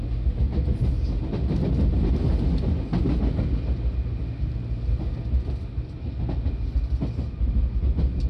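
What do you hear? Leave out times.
Seibu 2000 series electric train heard from inside the car while running: a steady rumble of wheels on rail, with repeated clicks and knocks as the wheels pass over rail joints.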